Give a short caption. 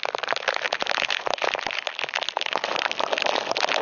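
Heavy downpour: a steady hiss of rain with dense, rapid crackling pops from raindrops striking close to the microphone.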